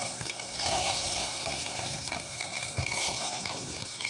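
Sliced onions sizzling and crackling as they go into hot oil in a pressure cooker, a steady frying hiss.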